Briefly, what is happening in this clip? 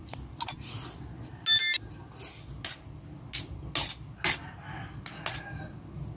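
Metal spoon and fork clinking and scraping against a plate during eating: a string of sharp clinks.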